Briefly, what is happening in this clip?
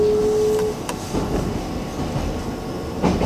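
Taiwan Railways EMU700 electric multiple unit running, heard from inside the car.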